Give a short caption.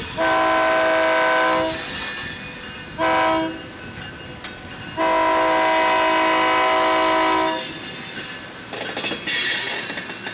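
Diesel switch locomotive's air horn sounding the grade-crossing signal in a chord of several tones.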